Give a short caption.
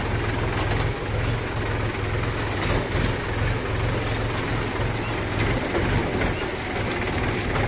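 Farm tractor's diesel engine running steadily as the tractor drives along at a slow, even pace.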